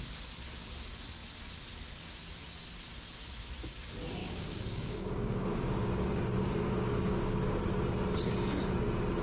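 A loud, steady hiss of escaping air for about five seconds that cuts off suddenly, over a steady low machine hum that carries on.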